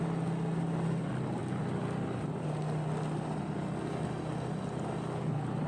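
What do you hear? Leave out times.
Motorcycle engine running steadily while riding, over a constant rush of noise.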